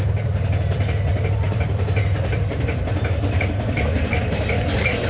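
Train running on the track: a steady heavy rumble with a quick, regular clickety-clack of wheels over the rails.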